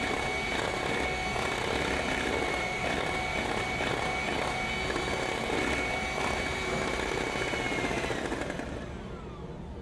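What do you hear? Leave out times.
Electric hand mixer beating eggs and sweetener at high speed, running with a steady high-pitched whine to whip air into the batter.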